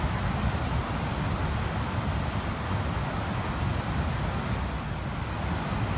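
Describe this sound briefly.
Ocean surf breaking on a sandy beach, a steady wash of waves with no single crash standing out, with wind rumbling on the microphone.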